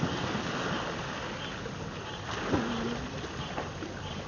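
Big splash of a person jumping into a swimming pool, then water churning and sloshing as the swimmer surfaces, easing off after about two seconds. A brief voice comes a little under three seconds in.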